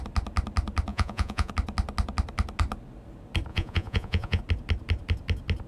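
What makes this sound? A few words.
mechanical keyboard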